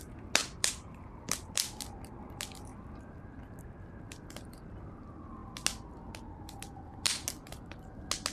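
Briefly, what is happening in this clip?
Fire crackling as a painting burns.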